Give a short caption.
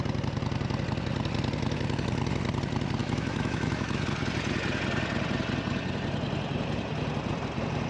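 2017 Harley-Davidson Forty-Eight's air-cooled 1200 cc Evolution V-twin idling steadily, freshly started.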